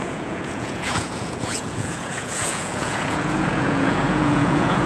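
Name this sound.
traffic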